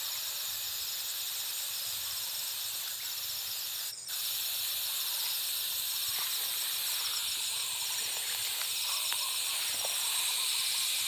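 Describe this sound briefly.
Field insects keep up a high-pitched trilling chorus with a fast pulsing chirp.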